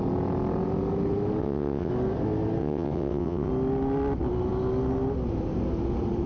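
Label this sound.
motorcycle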